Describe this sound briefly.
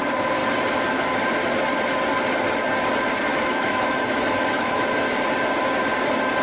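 Dry offset cup printing machine with eight colour heads running steadily. It makes a constant mechanical drone with several steady whining tones over a dense, even clatter.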